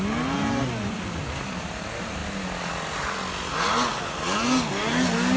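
Snowmobile engine revving, its pitch rising and falling several times, then climbing and holding higher near the end.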